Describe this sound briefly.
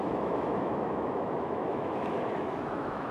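Ocean surf breaking and washing up on a sandy beach, a steady rush that slowly swells and eases, with a few brief brighter surges as waves break.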